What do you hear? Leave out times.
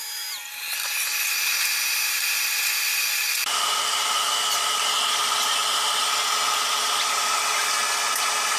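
Laguna wood lathe spinning a curly maple blank, with a turning tool cutting it in uneven passes of scraping and ticks over the steady hum of the lathe.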